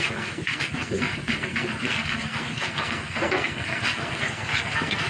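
Metal spoon scraping and clinking against a plate while eating: a scatter of short, light clicks over a low steady hum.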